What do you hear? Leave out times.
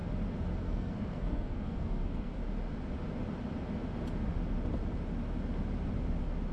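Pickup truck engine and road noise heard from inside the cab: a steady low rumble while driving at low speed.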